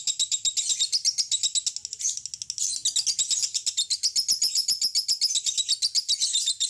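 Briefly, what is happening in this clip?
Lovebird giving its long 'ngekek' chatter: a fast, high-pitched chattering trill.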